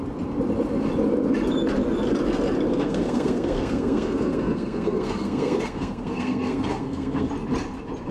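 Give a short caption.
Single-deck electric tram running along the rails past the camera and drawing away, its wheels clicking on the track.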